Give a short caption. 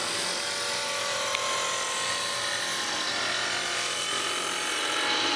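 Chiun Fong CBL-1150H automatic hydraulic back-knife wood-turning lathe running, its knives cutting a spinning wooden blank into a turned spindle profile. The cutting noise is steady, with its pitch shifting as the knife moves along the workpiece.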